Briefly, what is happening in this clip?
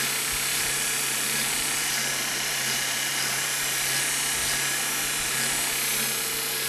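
Homemade surface belt grinder running steadily: a 2 HP electric motor drives the abrasive belt at about 32 m/s with a constant hum, and the belt grinds a 52100 steel blank with a steady hiss.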